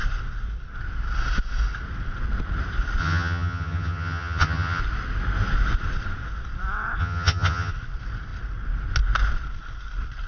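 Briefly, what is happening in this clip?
Atomic race skis carving down a groomed slope.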